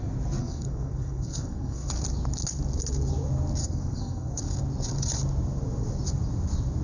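Kitten chewing and tugging at fresh coriander leaves: a scatter of small crisp crunches and leaf rustles, thickest in the middle few seconds.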